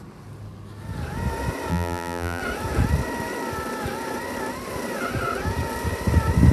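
EcoFlow Blade robot lawnmower's electric motors whining as it drives across the grass, the pitch rising and falling as it moves. The whine starts about a second in, over an uneven low rumble that grows loudest near the end.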